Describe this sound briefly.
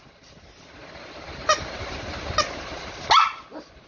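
Shih Tzu barking: about seven short, sharp barks at irregular intervals.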